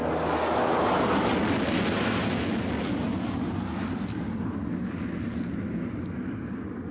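Steady rushing hiss of a row of fog-mist nozzles spraying, swelling over the first two seconds and then slowly easing.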